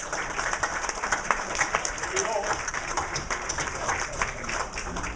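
Audience applauding: a dense, steady patter of hand claps, with brief voices heard over it.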